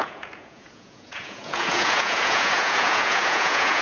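Sharp clicks of snooker balls right at the start, then a crowd's applause that builds about one and a half seconds in and carries on steadily.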